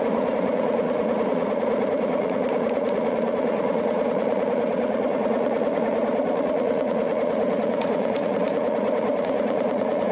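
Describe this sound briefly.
Belt-driven electric air compressor, its finned piston pump running steadily under load and building pressure in the tank.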